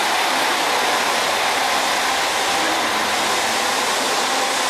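HOT7000 series diesel railcar's underfloor engines running steadily at the platform, a constant rushing noise with no change in level.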